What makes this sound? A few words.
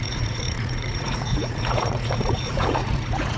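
water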